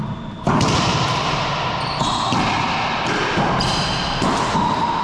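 Racquetball doubles rally in an enclosed court. The ball is bounced for the serve, then struck hard about half a second in, followed by repeated sharp hits off racquets and walls with heavy echo. Sneakers squeak on the hardwood floor.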